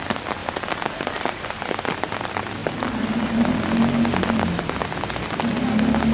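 Heavy rain falling on flooded pavement, a steady hiss with many sharp individual drops ticking close by. About halfway through, the low hum of a car engine comes in under the rain.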